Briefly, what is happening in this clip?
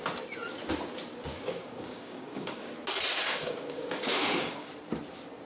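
A house door being opened and shut: a quick run of latch and handle clicks and rattles.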